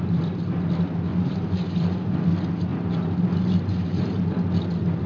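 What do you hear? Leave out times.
Aztec dance drumming: a large drum beaten fast and steadily, its beats blurring into an even low rumble in the echoing church, with faint rattling over it.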